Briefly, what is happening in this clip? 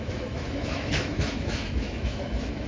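Container wagons of a KiwiRail freight train rolling past close by: a steady low rumble of wheels on rail, with clicks and clanks over the rail joints now and then.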